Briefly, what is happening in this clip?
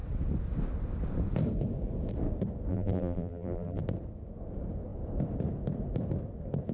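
Festive salute fireworks: aerial shells bursting one after another in many sharp bangs and crackles over a continuous low rumble.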